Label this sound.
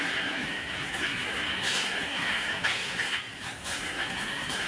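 shop fan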